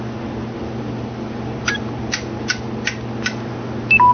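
Relays on a Wi-Fi relay controller board clicking over one after another: five sharp clicks about 0.4 s apart, over a faint steady hum. Near the end, a Samsung Android phone gives two short two-note beeps, high then low: its low-battery alert.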